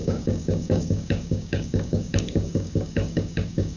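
Rapid, light taps on the board under a layer of iron filings, about six a second in an even rhythm, shaking the filings into line with the magnetic field between two bar magnets.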